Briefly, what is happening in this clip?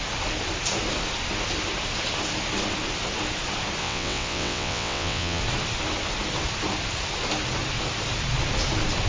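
Heavy rain pouring steadily.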